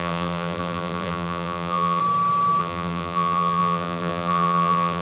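A truck's reversing alarm beeping: three steady single-pitch beeps, each about half a second to a second long, starting about one and a half seconds in, over a steady low hum.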